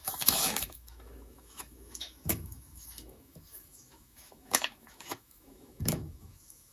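Plastic packaging crinkling, then a handful of soft knocks and taps as slices of black pudding are set down and pressed into a cast iron skillet.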